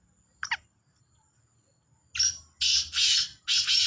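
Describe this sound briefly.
Caged black francolins calling.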